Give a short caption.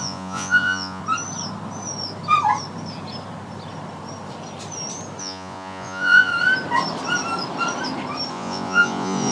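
A dog whining in short, high-pitched squeaks, in clusters of several calls at a time, over a steady low outdoor background noise.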